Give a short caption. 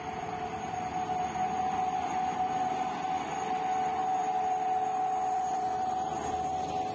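Diesel trucks labouring up a steep grade.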